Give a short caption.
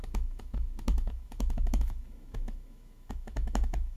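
Pen stylus on a tablet screen while handwriting.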